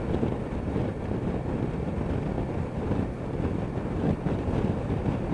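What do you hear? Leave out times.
Steady wind rush over an action-camera microphone on a motorcycle cruising at road speed, with the running Honda Deauville NT650V's V-twin engine and road noise blended in underneath. It stays even throughout, with no gear changes or revving standing out.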